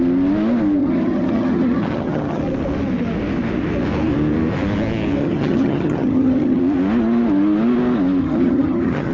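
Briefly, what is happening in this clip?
250cc MX2 motocross bike engine racing hard, its pitch rising and falling over and over as the throttle is opened and closed and the gears change, heard close up from the rider's onboard camera.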